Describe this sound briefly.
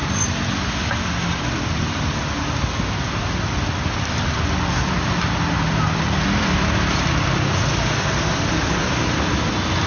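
Steady street traffic noise, mostly low and even, broken by three brief dropouts to silence.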